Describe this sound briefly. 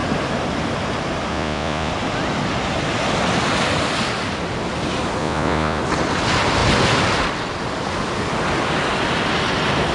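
Stormy Black Sea surf on a sandy beach.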